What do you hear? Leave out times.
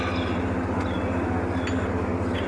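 A 19 mm wrench clinking on the alternator mounting bolts as they are tightened.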